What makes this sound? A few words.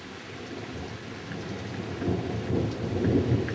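thunder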